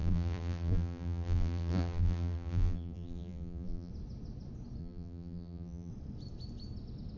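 Soft thumps on a wooden floor about every half second over a low hum. About three seconds in, this gives way to quiet meadow ambience with small birds chirping in short repeated trills.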